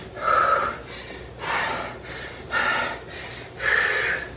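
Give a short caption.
A woman breathing hard in rhythm with dumbbell lunges.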